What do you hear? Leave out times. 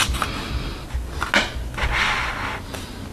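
Pages of a paperback book being turned and handled: irregular paper rustling and sliding.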